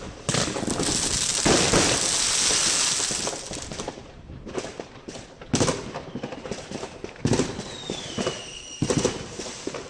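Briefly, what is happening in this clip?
Fireworks going off: a rapid, irregular run of sharp bangs and pops.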